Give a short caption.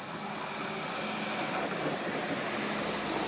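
Transport for Wales Class 197 diesel multiple unit approaching and running along the platform.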